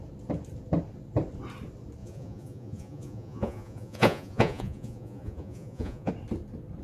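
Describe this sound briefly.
An uneven series of short knocks and taps as a hand squeegee works window film onto a small glass pane.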